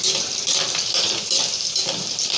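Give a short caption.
Sliced onions and green chillies sizzling in hot oil in a non-stick pot, a steady frying hiss. A spatula stirs the pan, adding frequent short clicks and scrapes.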